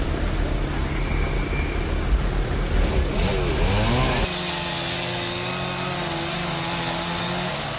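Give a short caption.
Chainsaws revving up and down again and again as they cut through a logjam of trunks and branches.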